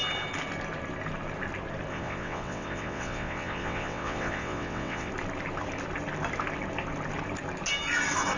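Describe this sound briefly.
Metal spatula stirring fish and vegetable curry in a metal wok: the curry simmers steadily under scattered scrapes and clinks of the spatula on the pan.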